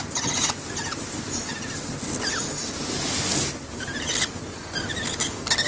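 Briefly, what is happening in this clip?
Baby lovebird chick giving repeated high, squeaky cheeps in short clusters, begging while being syringe-fed.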